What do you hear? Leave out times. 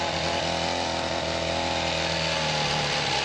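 Jet ski engine fitted in an aluminium tinny, running under way.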